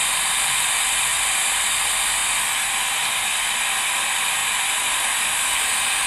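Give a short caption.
Steady, loud FM radio static hiss from an e-book reader's built-in FM radio tuned to 101.8 MHz, with no station audio coming through.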